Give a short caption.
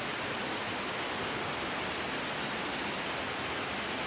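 Water rushing and tumbling over rocks in a small waterfall cascade, a steady, unbroken rush.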